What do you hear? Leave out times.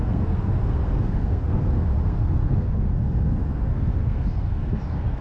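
City street traffic: vehicles running steadily.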